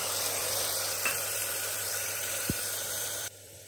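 Wet ground masala paste sizzling loudly as it hits hot mustard oil and onions in a pressure cooker, with two light clicks from the spoon scraping it in. The sizzle cuts off suddenly about three and a half seconds in.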